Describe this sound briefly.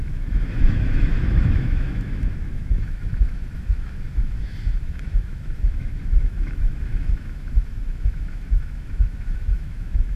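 Wind rumbling on an action camera's microphone as a skier glides down a groomed run.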